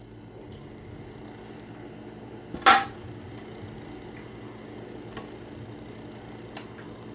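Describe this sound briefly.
Metal tongs clinking against a metal baking pan as chicken wings are set down in it.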